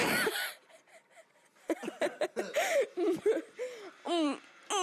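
A young girl's voice close to the microphone: a loud breathy burst at the start, then from about two seconds in a run of short, high-pitched laughing and silly wordless vocal sounds.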